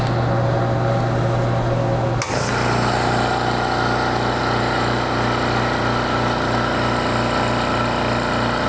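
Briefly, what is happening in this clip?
Rolair JC10 air compressor running steadily under power, its motor and pump building pressure in the tanks now that a new check valve is fitted.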